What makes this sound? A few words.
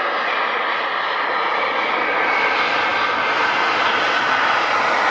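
jet engine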